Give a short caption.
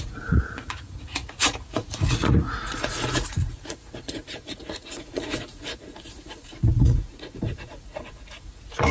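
A foil-covered cardboard trading-card box being handled and opened with a small knife: scattered taps and knocks, with short scraping and sliding sounds now and then.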